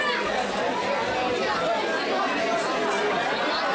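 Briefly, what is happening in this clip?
Loud crowd chatter in a hall: many voices talking over one another at once, with no single speaker standing out.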